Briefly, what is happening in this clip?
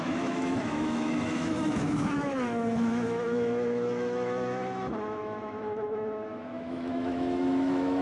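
Formula 3000 single-seater race car's engine accelerating hard, its pitch climbing through each gear and dropping back at every upshift, about half a dozen shifts in all.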